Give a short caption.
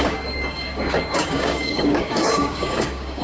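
Sri Lanka Railways Class S14 diesel multiple unit passing slowly at close range.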